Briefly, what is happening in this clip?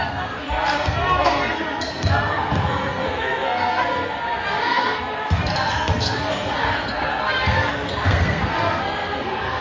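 Sounds of a basketball game in a large echoing gym.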